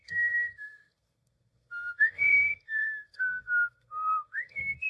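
A person whistling a tune: a run of clear single notes that step up and down and slide between pitches, with a pause of about a second near the middle.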